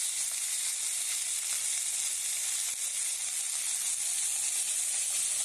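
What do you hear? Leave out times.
Hot oil sizzling steadily in a kadai as fresh mint and curry leaves fry, with a spoon stirring and now and then scraping and knocking against the pan.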